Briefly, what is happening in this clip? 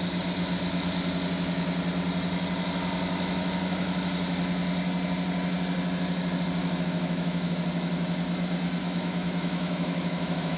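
Euclid TC-12 crawler dozer's twin Detroit Diesel 6-71 two-stroke engines running hard as the blade pushes a pile of soil.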